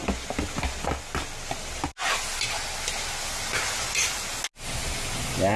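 Slotted metal spatula scraping and clicking against a wok while ground beef and sliced hotdogs are stirred, over a steady sizzle of frying. The sound cuts out completely for a moment twice.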